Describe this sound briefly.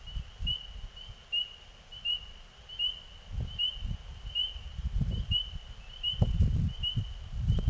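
A frog calling steadily.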